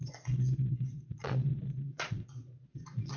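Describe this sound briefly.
Trading-card packs being torn open and the cards handled: wrapper crinkling and rustling with scattered sharp clicks, over a steady low hum.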